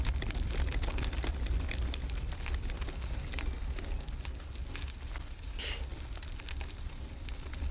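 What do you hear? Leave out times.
Bicycle tyres rolling over a loose gravel path: a steady crackling crunch with many small clicks and rattles, over a low rumble of wind on the microphone.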